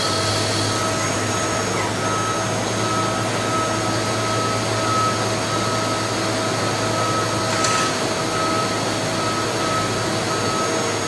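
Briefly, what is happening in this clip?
Hardinge T42 CNC lathe running.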